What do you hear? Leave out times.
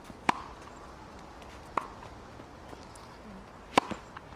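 Tennis balls struck by racket strings and bouncing on a hard court.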